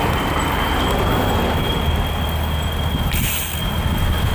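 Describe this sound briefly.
Road traffic going by a cyclist, over a steady low rumble of wind on the microphone.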